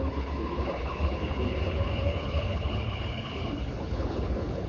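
Kintetsu 80000 series 'Hinotori' limited express electric train pulling out and moving past: a low running rumble with high, steady whining tones over it that fade out about four seconds in.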